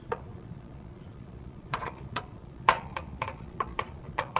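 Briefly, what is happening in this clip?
Irregular light clicks and taps of small hand tools and an inspection mirror against the copper refrigerant line at an air-conditioner condenser's service valve, about twenty of them, some sharper than others.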